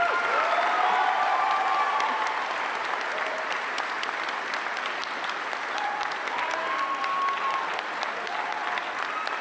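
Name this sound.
audience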